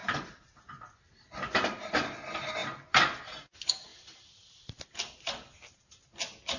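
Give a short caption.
A series of sharp metal clicks and clanks as the engine's crank assembly is worked in a press and handled.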